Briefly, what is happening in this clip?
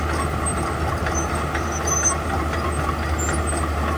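Komatsu D41E crawler bulldozer running steadily with a low diesel drone while pushing and spreading gravel, with faint clinks scattered through it.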